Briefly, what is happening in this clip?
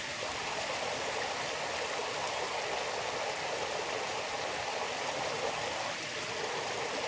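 Shallow stream running over stones: a steady rush of flowing water.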